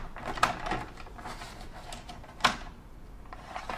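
Sliding paper trimmer cutting a strip of cardstock: the blade carriage scrapes along the rail with light clicks, and one sharp click comes a little past halfway.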